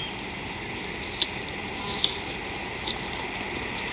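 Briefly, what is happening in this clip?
Outdoor bush ambience: a steady hiss with about five sharp clicks at irregular intervals.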